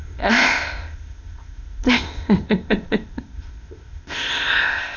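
A woman's quick breath in, then a short laugh of about six quick pulses, and a long breath out near the end.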